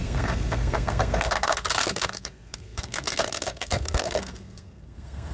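Plastic toy pickup truck cracking and snapping as a car tyre rolls over and crushes it: a rapid run of sharp cracks for about four seconds, thickest near the start, over the low rumble of the car.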